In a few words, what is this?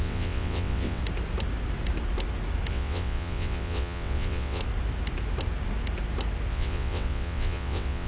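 relay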